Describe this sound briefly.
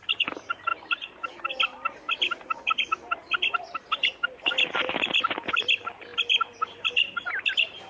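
Caged female common quail calling.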